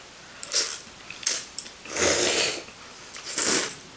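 Ramen noodles slurped off a fork: a few short, wet sucking slurps with mouth noises between them, the longest about halfway through.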